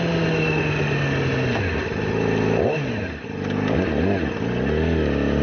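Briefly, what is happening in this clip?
2016 Yamaha R6's inline-four engine through a Toce 3/4 exhaust with the catalytic converters cut out, ridden on the road. It is repeatedly revved up and eased off.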